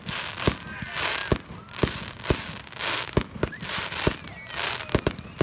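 Aerial fireworks fired in quick succession from a ground launcher, a sharp bang about twice a second, with hissing, crackling bursts between the shots.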